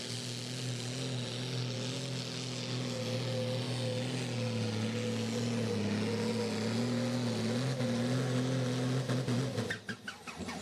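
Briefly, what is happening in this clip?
Turbocharged diesel engine of a farm-class pulling tractor at full load, pulling a brake sled with a steady, heavy drone.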